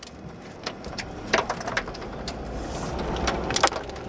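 A car heard from inside the cabin, pulling away, its engine and road rumble building from about half a second in. Irregular sharp ticks of rain strike the windshield and body throughout.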